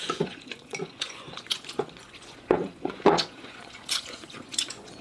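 Spoons and chopsticks clinking and scraping against bowls and a pot as food and broth are scooped out: a run of separate sharp clicks and knocks, the loudest about two and a half seconds in.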